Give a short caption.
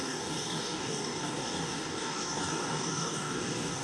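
Small model turbine engine of a radio-controlled Mi-24 Hind helicopter whining, its pitch climbing slowly and its sound growing louder.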